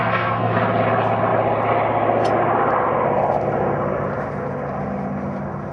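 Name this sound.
airplane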